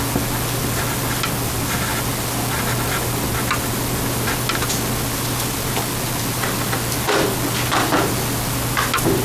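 Pencil on paper: light ticks and faint scratching as digits are written. Near the end come a few louder knocks and taps as the calculator and worksheet are handled, over a steady low hum.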